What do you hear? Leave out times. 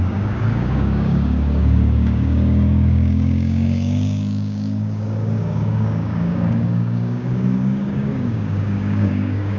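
Loud high-performance vehicle engines heard in a run of short cut-together clips.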